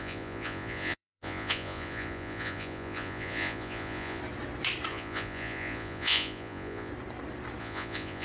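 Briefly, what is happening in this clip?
Kitchen knife slicing through a crusty baked bread roll on a ceramic plate: scattered sharp clicks and crunches as the blade cuts and taps the plate.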